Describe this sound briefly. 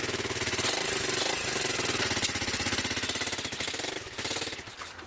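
Single-cylinder 125cc pit bike engine with a makeshift exhaust being kick-started.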